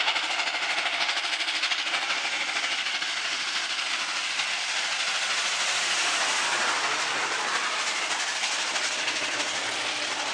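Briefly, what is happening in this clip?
A heritage steam special led by NSW 59 class locomotive 5917 approaches and runs through the station.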